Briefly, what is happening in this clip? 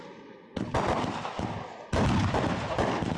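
Aerial fireworks bursting overhead: the tail of one burst.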